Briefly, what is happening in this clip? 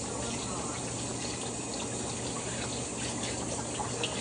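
Kitchen tap running steadily while hands are washed under it.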